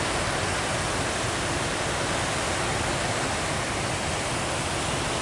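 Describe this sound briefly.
Ocean surf breaking close by: a steady, even rush of water with no single wave crash standing out.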